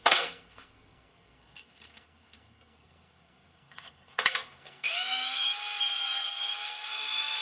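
A few sharp knocks of spruce boards being handled, then about halfway through a benchtop table saw comes in loud and steady with a whining pitch, cutting a spruce board pushed through a crosscut sled.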